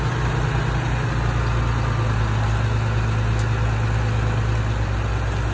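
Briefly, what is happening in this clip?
Heavy diesel engine of a bulldozer running steadily.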